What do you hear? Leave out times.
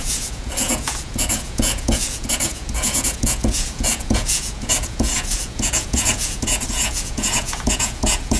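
Graphite pencil writing letters on a sheet of paper: a run of short scratchy strokes one after another.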